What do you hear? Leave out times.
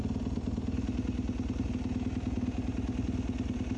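Motorcycle engine running steadily.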